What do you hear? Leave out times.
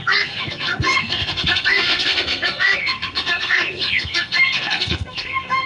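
A flock of Sonali chickens clucking and calling over one another.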